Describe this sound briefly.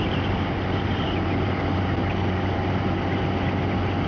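A Yamaha motorcycle's engine running steadily at cruising speed.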